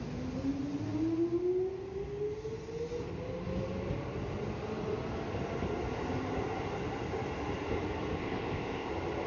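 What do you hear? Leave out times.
Keisei 3400 series electric train pulling away from a station platform.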